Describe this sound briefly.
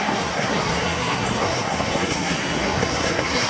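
A freight train of bogie tank wagons rolling past, the wagon wheels clattering over the rail joints.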